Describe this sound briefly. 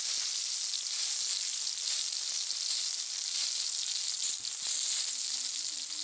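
Watermelon pieces deep-frying in hot oil: a steady sizzling crackle that swells louder in a few spells, with a few sharp pops.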